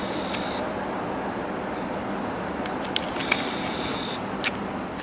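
Steady hum of distant city traffic heard through an open window, with a few sharp clicks near the end.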